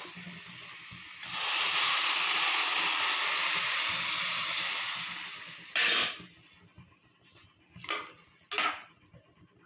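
Water poured from a steel tumbler into a hot pressure cooker pan of fried vegetables and wheat rava, a steady hiss lasting about four seconds that then fades. After it come three sharp metal clinks against the pan.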